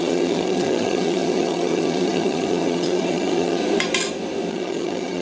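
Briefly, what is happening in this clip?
Steady roar of a gas forge's burners.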